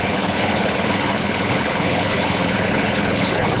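Golf cart driving flat out at about 12 mph, a steady, even drone that holds without change.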